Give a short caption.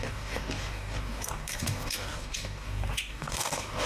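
Close-up biting and chewing of a frozen purple grape-bunch-shaped treat, its hard outside cracking into crisp crunches.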